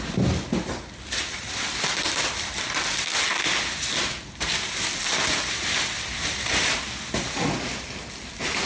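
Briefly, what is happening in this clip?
Cardboard packaging being handled: rustling and scraping of the box and its folded inserts.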